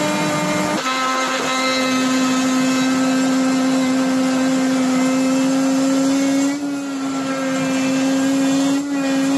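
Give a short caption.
Worx Sonicrafter cordless oscillating multitool cutting into a chipboard strip with a plunge-cut blade: a steady high buzz whose pitch sags and recovers several times as the blade bites and is eased back.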